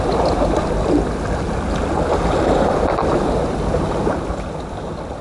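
Steady low rumble of sea and wind along a rocky seawall, with a few small clicks from fishing terminal tackle being handled while a rig is tied; the sharpest click comes about two and a half seconds in.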